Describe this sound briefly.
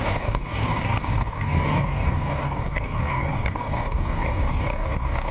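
Off-road vehicle's engine running steadily while it drives along a dirt trail, heard through a camera mounted on its hood.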